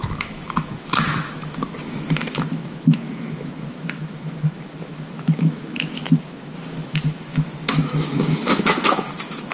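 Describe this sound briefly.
Close-up eating sounds: a man chewing and sucking meat off a cooked rabbit head held in his fingers.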